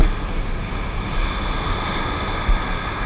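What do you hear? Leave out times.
Small waves breaking and washing up the sand in a steady hiss, with wind rumbling on the microphone.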